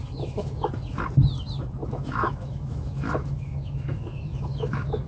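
Broody hen making a few soft, short clucks as she stands over her clutch in a straw nest, with many brief high chirps around her and one sharp low thump about a second in.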